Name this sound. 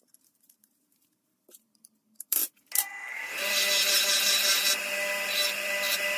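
bench grinder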